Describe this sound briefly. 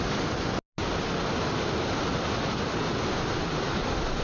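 Steady, loud rushing of a mountain waterfall and its white-water stream, water pouring over rock without a break.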